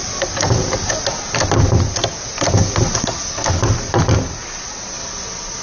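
Hydraulic bottle jack of a hose crimping press being pumped by hand: a clunk with clicks on each handle stroke, about one stroke a second, driving the crimping die closed. The pumping stops about four seconds in.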